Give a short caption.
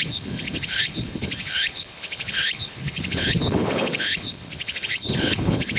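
Tsukutsuku-boshi cicada (Meimuna opalifera) singing: a steady high buzz.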